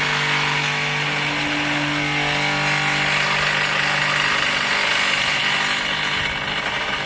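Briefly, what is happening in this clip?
Double-sided plate edge chamfering machine cutting a bevel along a steel plate's edge: a steady electric-motor hum under a continuous hiss of the cutter working the metal.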